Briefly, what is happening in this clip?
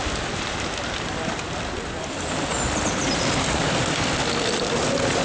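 Knobby mountain-bike tyres crunching and rustling over a gravel track as riders pass.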